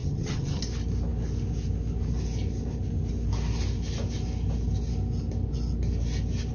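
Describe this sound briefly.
Soft rubbing and scuffing of a cloth wiping inside the open top of a Kenmore sewing machine, drying the mechanism after degreasing, over a steady low hum.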